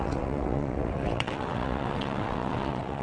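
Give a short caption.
Bike tyres rolling over rough pavement in a steady rumble, with a few sharp clacks.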